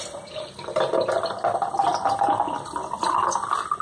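Horchata poured in a thick stream from a plastic pitcher into a glass mason jar over ice cubes; the filling sound rises steadily in pitch as the jar fills.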